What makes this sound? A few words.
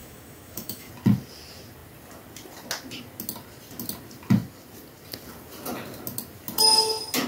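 computer mouse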